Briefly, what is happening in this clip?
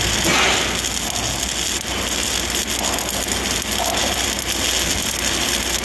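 Stick-welding arc burning overhead: a steady crackling hiss with a few louder flare-ups along the way.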